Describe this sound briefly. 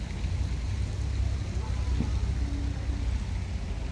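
Steady low outdoor rumble with faint voices in the background.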